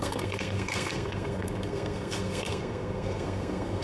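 Paper sachets of Dream Whip topping mix rustling and crackling as they are shaken and opened, in scattered short bursts that are busiest in the first second or so.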